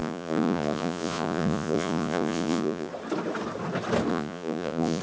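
A man's low straining grunts and hard breathing while hauling a heavy tuna by rope, with scattered knocks and rustles.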